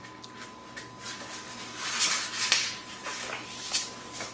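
Paper rustling as a paperback book is handled and its pages turned, with a couple of light knocks near the end.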